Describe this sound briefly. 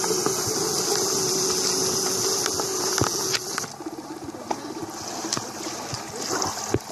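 Small waves lapping at a rocky shore, a steady watery wash with scattered knocks and clicks.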